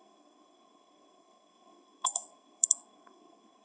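Two short computer mouse clicks about half a second apart, a little past two seconds in, over faint room tone.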